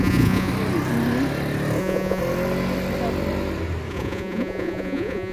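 A motor vehicle's engine running close by, with a woman's wordless voice sliding up and down in pitch, loudest near the end.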